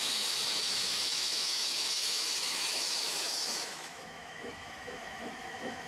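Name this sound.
steam train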